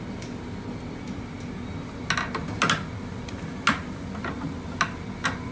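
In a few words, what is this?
machine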